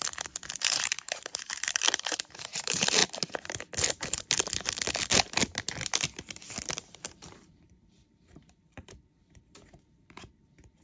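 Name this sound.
card wrapper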